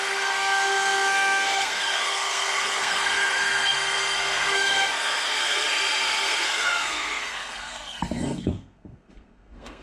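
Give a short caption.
Makita RT0702C 710 W trim router.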